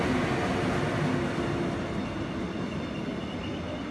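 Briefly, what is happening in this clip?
Korail electric locomotive hauling a passenger train past.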